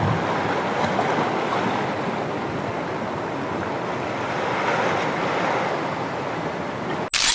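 Sea waves washing against a rocky shore, a steady rush that swells gently twice. Near the end a short, loud burst cuts in, then the sound stops dead.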